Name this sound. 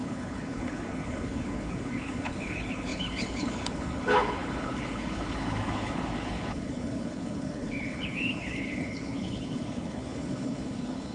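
horn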